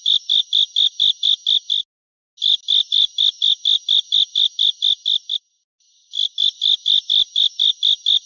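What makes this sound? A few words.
grasshopper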